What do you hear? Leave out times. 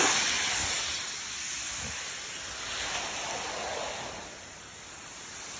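Ocean surf on a beach.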